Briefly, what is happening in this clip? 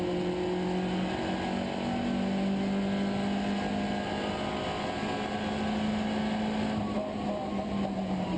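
BMW Compact race car's engine running hard at racing revs, heard from inside the caged cabin.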